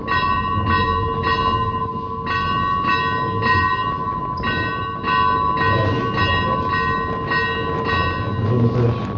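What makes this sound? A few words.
church bell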